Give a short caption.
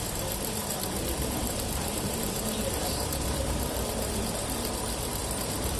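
Industrial sewing machine fitted with a ruffler (pleating) attachment, running steadily as it stitches pleats into cloth.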